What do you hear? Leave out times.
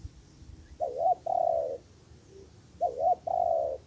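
Spotted dove cooing: short, low coo notes in runs of several.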